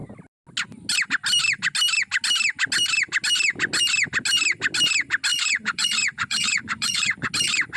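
Grey francolin calling: a fast, even series of loud notes, about three a second, each sliding down in pitch, starting about a second in and stopping just before the end.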